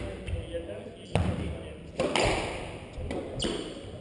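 Squash ball struck by rackets and hitting the court walls during a rally: several sharp impacts about a second apart, echoing in the enclosed court.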